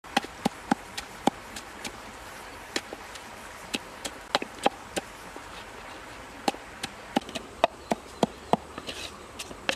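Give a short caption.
Pestle pounding in a mortar.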